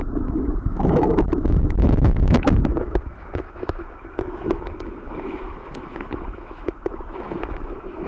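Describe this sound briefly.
Muffled water noise picked up by a camera held under the sea surface.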